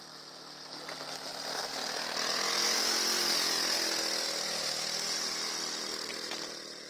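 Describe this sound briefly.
Leshy 2x2M two-wheel-drive motorcycle's small engine revving as it rides through deep snow.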